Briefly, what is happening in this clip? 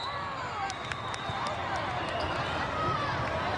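Indoor volleyball play: the ball being hit and bouncing on the court floor amid a constant din of players' and spectators' voices.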